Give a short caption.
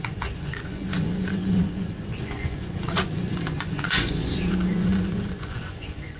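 Light clicks and taps of fingers handling a diecast model Toyota Land Cruiser.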